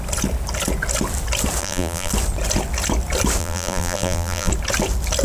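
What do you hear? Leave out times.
Bernese mountain dog lapping water from a plastic tub, a quick, steady run of wet laps and splashes.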